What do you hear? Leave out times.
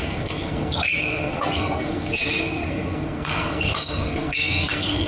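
Badminton rally: sharp racket strikes on the shuttlecock and short shoe squeaks on the wooden court floor, about a dozen in all, over a steady low hall hum.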